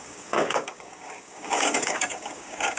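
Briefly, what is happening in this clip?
Small clicks, taps and rattles of a radio chassis and its wires being handled.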